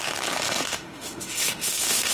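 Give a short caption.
ETA Tarot deck being riffle-shuffled by hand, a soft shuffle of bendy cardstock. A couple of sharp taps come as the deck is squared.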